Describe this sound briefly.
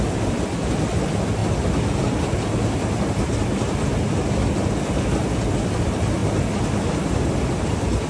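Somboon Phatthana combine harvester's diesel engine running steadily.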